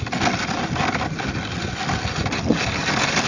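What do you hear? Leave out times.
A dog sled running over a packed snow trail: a steady, rough rumbling of the runners on snow, with wind buffeting the microphone.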